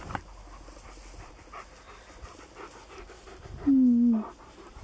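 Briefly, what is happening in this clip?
Dog panting hard, a husky among them, with scattered rustles and clicks.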